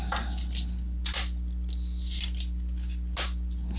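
Tarot cards being laid down on a table: a few light taps as the cards are set down, over a steady low hum.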